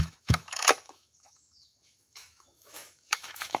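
Three sharp clicks in the first second, then a few fainter clicks near the end: hands working the controls of a small 20 cc two-stroke brush cutter while readying it to start.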